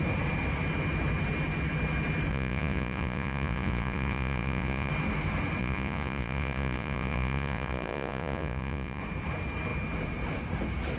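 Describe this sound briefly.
Hankyu 7300 series electric train running at speed, heard from the cab.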